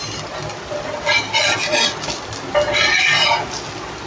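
Metal spatula scraping and tapping against a black iron dosa pan (tawa) as it loosens a cooked millet adai dosa, in two short bouts about a second and a half apart.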